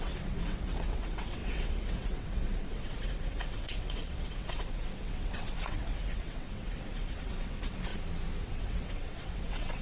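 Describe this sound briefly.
Origami paper crinkling and crackling as it is folded and shaped by hand, with scattered sharp crackles.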